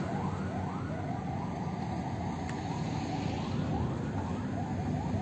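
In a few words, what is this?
siren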